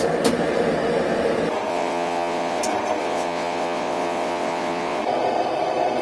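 Gas forge burner running with a steady rushing noise as flame jets from the forge mouth. Near the end come a few sharp metallic clinks of hot steel and tools on the anvil.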